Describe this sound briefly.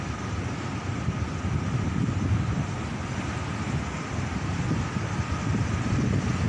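Heavy surf: large waves breaking and washing against a stone seawall, a continuous rush of water with a low rumble underneath.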